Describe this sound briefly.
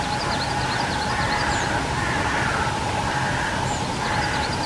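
Small songbirds giving faint, quick high chirping calls in two short runs, over a steady faint hum.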